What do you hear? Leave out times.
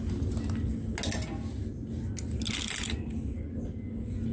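Metal hanger hooks clinking and scraping on a steel clothes rail as hangers are moved.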